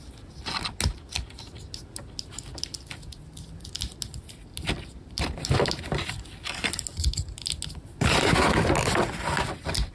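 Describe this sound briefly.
Small plastic toy parts clicking and ticking as a grape-shaped Transformers BotBots figure is folded by hand.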